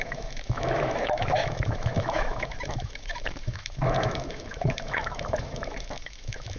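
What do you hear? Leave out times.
Muffled underwater water noise picked up by a camera below the surface: swishing and gurgling water as a freediver swims, with scattered sharp clicks.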